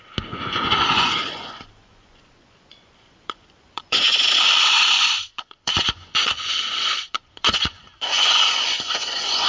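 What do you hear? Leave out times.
30mm rounds from an A-10's GAU-8 Gatling gun striking the ground around a target tank.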